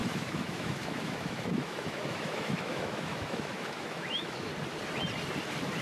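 Steady wind buffeting the microphone over the sound of choppy sea water around a boat, with a couple of faint, short rising high chirps about four and four and a half seconds in.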